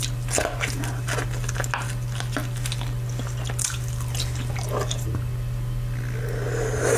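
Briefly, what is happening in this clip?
Close-miked bubble gum chewing: wet smacking with many scattered sharp snaps and pops of the gum.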